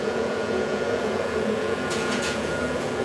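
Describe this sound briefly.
Steady mechanical roar of a bakery's bread oven and machinery running, with a faint thin whine.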